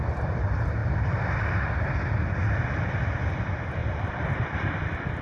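Twin-engine Boeing 777 jet airliner on its runway roll, its jet engines giving a steady, loud noise with a deep rumble, easing slightly near the end.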